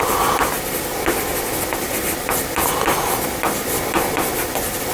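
Chalk writing on a chalkboard: a faint string of short, irregular taps and scratches as the chalk strikes and drags across the board.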